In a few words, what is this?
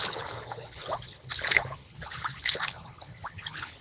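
footsteps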